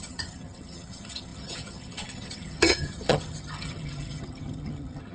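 Metal spoon clinking and scraping against an aluminium cooking pot while stirring a curry, with two loud clatters of metal kitchenware about two and a half seconds in, half a second apart.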